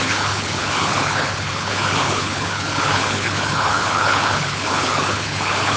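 Steady rushing of churning pool water, with a low steady hum underneath.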